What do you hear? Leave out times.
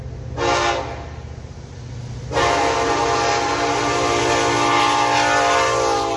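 Norfolk Southern SD70ACe locomotive horn: a short blast.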